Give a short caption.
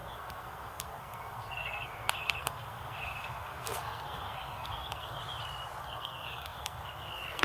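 Birds singing, with scattered sharp cracks and snaps from a smouldering campfire of damp kindling being tended by hand.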